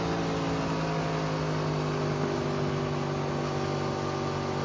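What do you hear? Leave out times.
Yamaha MT-10's crossplane inline-four engine running under load at highway cruising speed.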